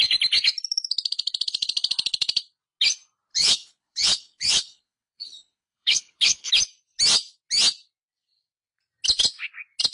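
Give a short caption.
Long-tailed shrike singing.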